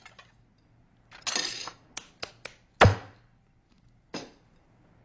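A salt shaker handled on a tabletop: light clicks and clinks, a short scraping rattle about one and a half seconds in, and a hard knock against the table about three seconds in, the loudest sound, followed by one more click.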